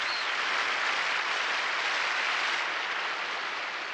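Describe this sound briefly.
Audience applauding steadily.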